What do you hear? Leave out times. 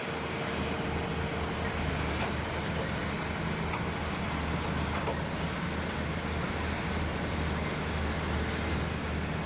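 Heavy diesel engines of a Liugong crawler bulldozer and a dump truck running steadily under load.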